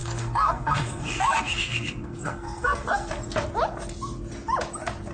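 A small puppy whimpering: short, high whines that rise and fall in pitch, coming in a few quick clusters, with faint clicks in between.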